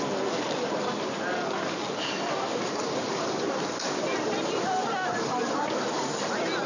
Oxford, Oxfordshire, Reino Unido - Bonn Square
Bonn Square is a dynamic public space located in the centre of Oxford